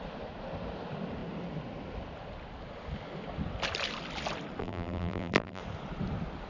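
A tautog dropped back into the sea from a kayak, splashing about three and a half seconds in, followed by a single sharp knock. Wind and water lapping run underneath.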